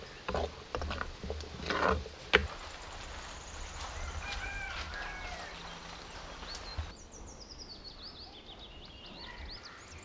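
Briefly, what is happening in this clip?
Oil and spices sizzling in a clay pot as ingredients are added and stirred, with the ladle knocking and scraping against the pot in a run of sharp clicks.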